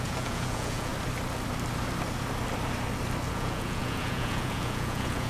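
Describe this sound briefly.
Steady heavy rain from a severe thunderstorm.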